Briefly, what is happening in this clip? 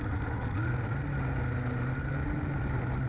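Dirt-track race car's engine running hard at speed, heard from inside the cockpit over wind and tyre noise.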